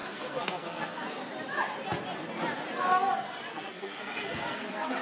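A crowd of spectators chattering, many voices overlapping, with three faint sharp knocks.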